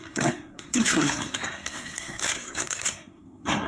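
Foil LEGO minifigure blind-bag packets crinkling and crackling in irregular bursts as they are handled.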